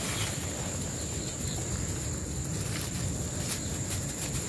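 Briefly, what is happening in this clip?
Insects droning steadily at a high pitch.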